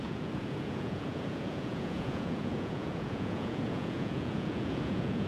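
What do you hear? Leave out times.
Large ocean surf breaking and washing up over a sandy beach close by, a steady rushing wash.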